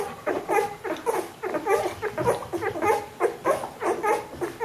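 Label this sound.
puppies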